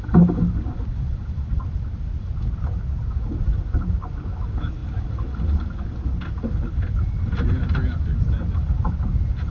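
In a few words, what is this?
wind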